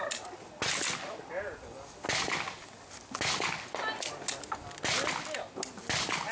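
Handgun shots fired one at a time, about eight of them at an irregular pace roughly a second apart.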